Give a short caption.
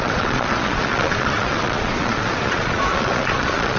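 Steady rain falling, an even hiss of drops, with a few sharper ticks now and then.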